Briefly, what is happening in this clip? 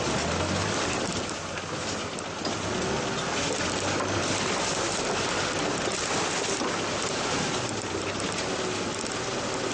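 Off-road vehicle driving slowly over a rough, rutted dirt track.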